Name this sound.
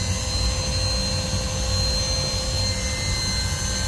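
hair clippers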